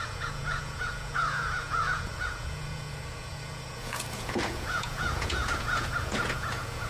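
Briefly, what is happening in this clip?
Crows cawing in a rapid series of short calls, over a steady low hum.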